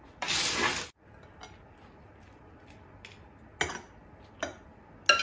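Utensils clinking and tapping on a ceramic dinner plate as salad is served onto it with chopsticks and a fork: a few sharp, separate clicks. Near the start there is a brief, louder scraping swish.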